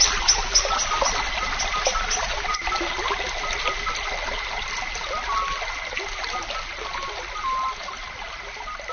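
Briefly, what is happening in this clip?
Background nature ambience of trickling, flowing water with a string of short repeated chirps and a fast high trill.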